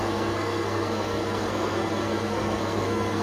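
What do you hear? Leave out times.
Manual lathe running, its motor and spinning chuck giving a steady mechanical hum.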